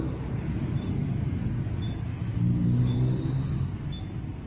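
Motor vehicle engine running with a steady low rumble, and a short high beep repeating about once a second.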